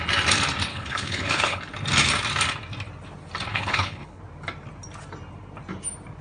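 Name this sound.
floor jack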